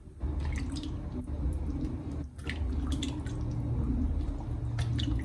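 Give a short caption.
Liquid dripping and small wet splashes as pieces of fish are lifted dripping from a bowl and lowered into a pot of simmering groundnut soup, a scatter of short drips and plops over a low steady hum.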